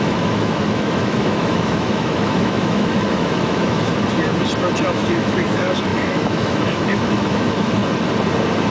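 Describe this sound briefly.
Steady rushing air from the cockpit window defogger on a Boeing 757-200ER flight deck, at an even level.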